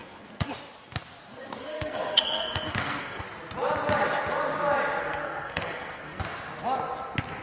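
Basketball being dribbled on a sports hall floor: a series of sharp bounces, with voices talking through the second half.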